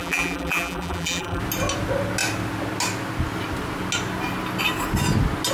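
Thin metal rod tapping a stainless steel sauce bowl: about a dozen light taps at uneven intervals, each with a short, bright metallic ring.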